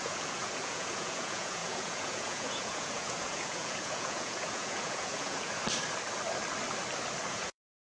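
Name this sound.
stream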